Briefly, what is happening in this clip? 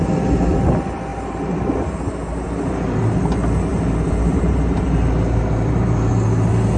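Tracked excavator's diesel engine running steadily while the machine travels carrying a log.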